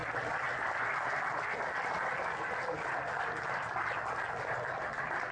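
Audience applauding: a steady round of clapping that starts at once and dies away near the end.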